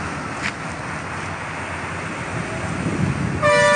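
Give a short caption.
Road traffic of motorcycles and other vehicles passing.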